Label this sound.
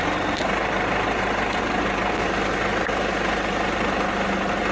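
car engine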